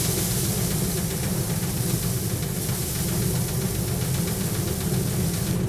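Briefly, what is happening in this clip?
Motorised paddy thresher running, its wire-loop drum spinning with a steady hum. A loud rushing hiss sounds as a bundle of rice straw is held against the drum and the grain is beaten off.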